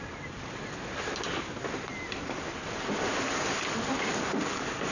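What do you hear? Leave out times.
Rustling of clothing and small clicks as gear is handled.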